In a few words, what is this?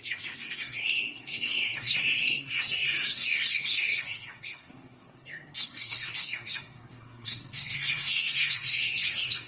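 bird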